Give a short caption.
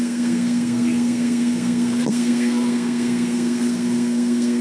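Steady motor hum with two sharp clicks.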